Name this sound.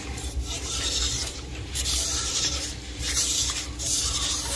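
swarf sweeping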